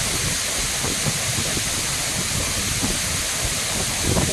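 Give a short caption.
Large mountain waterfall rushing steadily, with wind buffeting the microphone.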